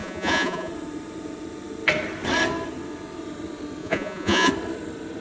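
Heinrich Frey Jobber-50 vacuum filling machine running and cycling about every two seconds. Each cycle is a sharp click followed by a short whirring burst, three cycles in all, over a steady motor hum.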